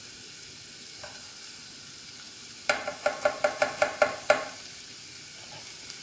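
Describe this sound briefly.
Chopped red onion and garlic sizzling steadily in olive oil in a small nonstick pan, with a few light scrapes of a spatula.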